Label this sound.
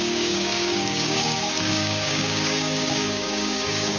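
chopping, frying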